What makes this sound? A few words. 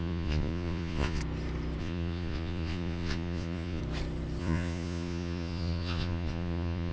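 motor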